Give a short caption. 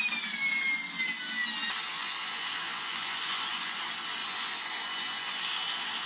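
Power-tool motor whine spinning an angle grinder armature while abrasive paper is held against its copper commutator and shaft.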